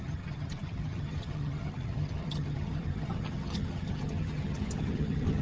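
Steady low rumble of an idling vehicle engine, with a few faint small clicks over it.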